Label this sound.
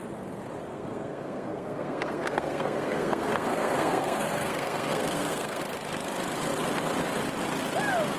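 go-kart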